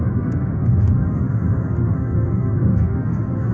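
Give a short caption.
Steady road and engine noise of a car driving at speed, heard from inside the cabin as a continuous low rumble.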